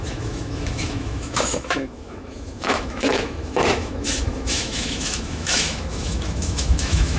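A handful of sharp clacks and knocks of hard plastic plates as dogs grip them in their teeth and carry them off, the loudest three between about 2.5 and 3.5 seconds in, over a low background hum.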